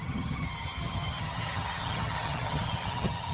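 Honda ST touring motorcycle's V4 engine running at low revs as the bike rolls slowly up close.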